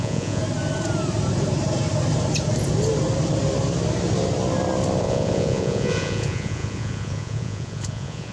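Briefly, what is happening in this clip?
A motor vehicle's engine passing by.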